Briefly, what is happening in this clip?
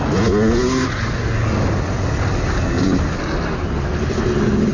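Yamaha YZ250 motocross bike's engine revving hard and falling back again and again as the rider accelerates, shifts and rolls off around the track, with wind noise on the microphone.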